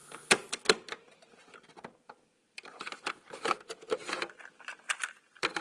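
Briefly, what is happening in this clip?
Pause between recited verses.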